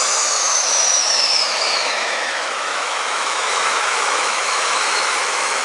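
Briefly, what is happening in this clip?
Silver-spark ground fountain fireworks burning with a steady loud hiss.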